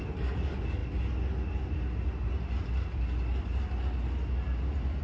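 Truck engine running with a steady, deep rumble.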